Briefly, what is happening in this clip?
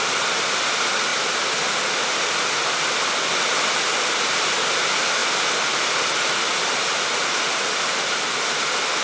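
Steady rain falling on clay-tiled roofs and trees: an even, unbroken hiss.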